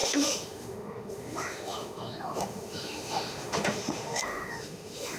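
A few light clinks of a spoon against a metal mixing bowl as muffin batter is spooned out, with a cluster of taps near the end and one brief ring.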